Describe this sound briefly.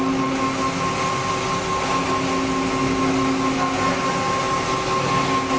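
Chicken waste rendering machinery running: a steady industrial motor hum with several constant tones.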